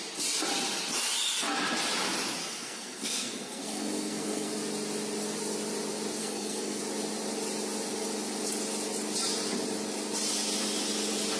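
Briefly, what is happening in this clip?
Machinery of an automated wheel-hub laser-marking line.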